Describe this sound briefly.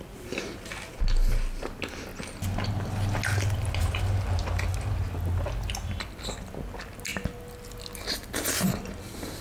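Close-miked chewing: wet mouth clicks and crunching of a person eating a mouthful of paneer kali mirch with naan and raw onion.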